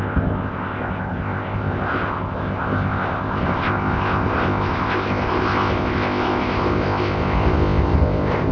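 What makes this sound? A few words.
airplane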